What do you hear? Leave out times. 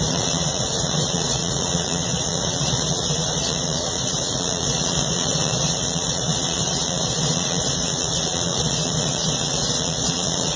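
Anest Iwata Classic Plus spray gun hissing as compressed air atomises paint, in long steady passes.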